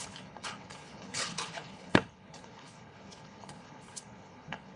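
Scattered short knocks, clicks and rustles of people moving about a lecture room, with one sharp, loud knock a little over one and a half seconds in.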